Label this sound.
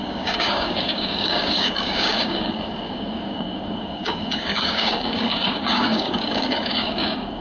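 water pouring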